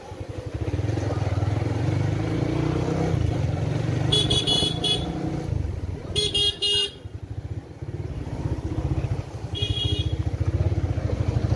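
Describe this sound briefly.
Motorcycle engine running at low speed through the ride, easing off and picking up again several times. Four short, high-pitched horn toots cut through it.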